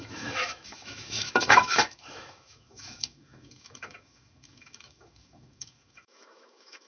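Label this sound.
hand tools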